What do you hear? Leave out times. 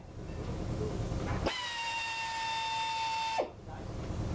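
Pneumatic hand tool on a coiled air hose running in four short runs, a steady high whine that settles slightly in pitch as each run starts and cuts off sharply when the trigger is released, as it spins off the carburetor mounting fasteners on an Evinrude/Johnson V-6 outboard powerhead.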